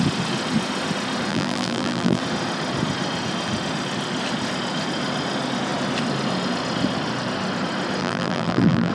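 Steady low vehicle rumble with a few brief low bumps, most of them near the end.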